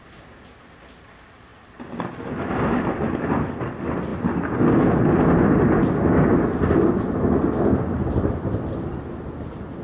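A thunderclap breaks about one and a half seconds in, rumbling loudest a few seconds later and then slowly dying away, with rain falling.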